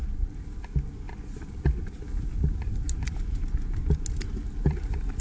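Mountain bike rolling along a dirt singletrack: a constant low rumble of tyres on dirt, with irregular sharp clicks and knocks as the bike rattles over bumps.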